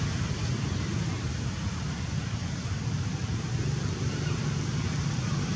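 Steady outdoor background noise: a low rumble with an even hiss over it, with no distinct sound standing out.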